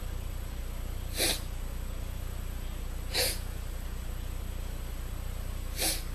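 Three short breaths through the nose into a close microphone, about two seconds apart, over a steady low electrical hum and hiss.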